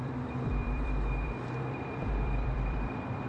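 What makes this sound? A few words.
rumble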